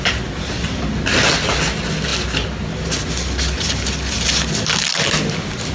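Packaging being handled and rummaged through, rustling in two spells: a softer one about one and a half seconds in and a louder one near the end, with a few small clicks.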